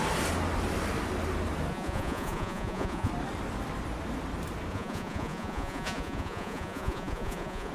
Schwanthalerstraße, München, Deutschland - Straßenecke Hauptbahnhofviertel München 2022
Bayern, Deutschland, 1 September 2022